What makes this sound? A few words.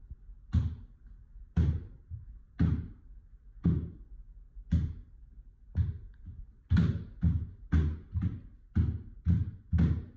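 footsteps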